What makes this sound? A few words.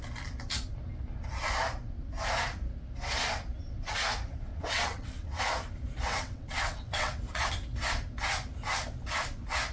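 pet brush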